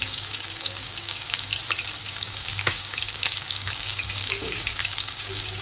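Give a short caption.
Masala-coated chicken drumsticks sizzling in hot oil in a nonstick pan over a low flame, with a steady hiss and frequent small crackles and pops.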